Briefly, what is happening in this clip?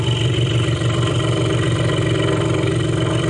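Hegner Multicut 2S scroll saw running steadily, its reciprocating blade cutting through a thick block of wood along a traced circle; a loud, even motor hum throughout.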